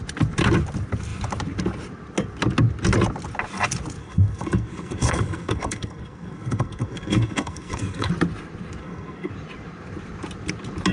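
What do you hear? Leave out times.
Wiring-harness plugs being worked loose from a 2008 Cadillac CTS's body control module: irregular clicks, knocks and rattles of the connectors, some louder than others.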